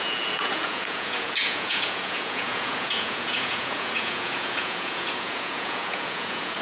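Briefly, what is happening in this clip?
Light plastic clicks and taps as a micro-USB cable and its connector are handled and plugged in. The clicks are irregular.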